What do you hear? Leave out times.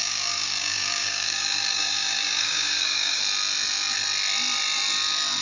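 Electric straight-knife cloth cutting machine running steadily, its vertical reciprocating blade cutting through a thick stack of fabric layers: a continuous motor buzz.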